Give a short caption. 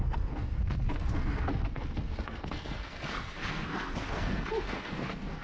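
Wind rumbling on a GoPro MAX's microphone as a mountain bike rides fast down a dirt trail, with frequent knocks and rattles from the bike on rough ground.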